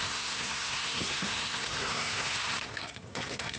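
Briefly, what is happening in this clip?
Razor clams stir-frying in hot oil in a wok, sizzling loudly, with the clicks of stirring against the metal.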